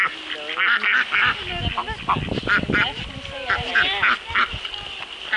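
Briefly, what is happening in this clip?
Domestic ducks quacking in quick runs of short calls, with pauses between the runs.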